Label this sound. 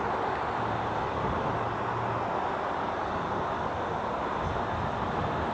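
ambience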